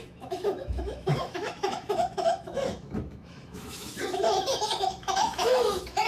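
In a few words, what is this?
baby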